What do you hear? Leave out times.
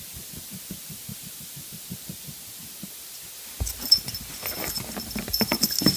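A cat hunting a mouse in the gap beside a bed.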